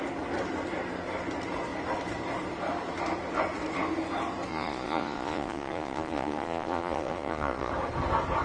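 Tinplate toy trains running on the layout: the steady hum of the locomotives' motors and the clatter of metal wheels over the track joints. The clatter grows louder and more rhythmic about seven and a half seconds in.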